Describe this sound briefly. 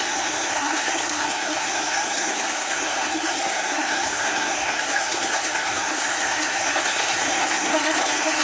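Rose Mfg. 20-inch Rociprolap vibratory flat lap running steadily while it laps a load of rock specimens in grit slurry.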